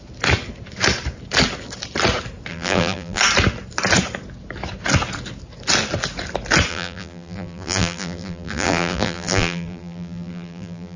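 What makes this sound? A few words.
slime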